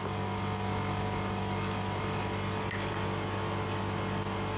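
Steady low electrical hum with faint background hiss, and a single faint click about three seconds in.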